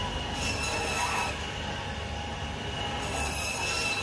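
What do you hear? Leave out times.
Electric meat mincer running: a steady motor hum with a squealing whine, broken by several short spells of louder high screeching as it is fed.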